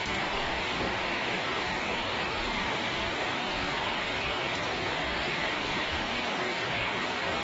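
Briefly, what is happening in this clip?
Steady hiss of room noise.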